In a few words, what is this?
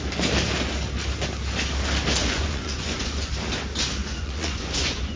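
tent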